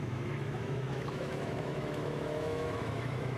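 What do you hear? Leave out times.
Side-by-side UTV engine running steadily under load while driving through deep water.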